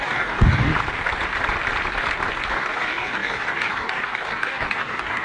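Audience applauding steadily at the end of a speech, with a single low thump a little under half a second in.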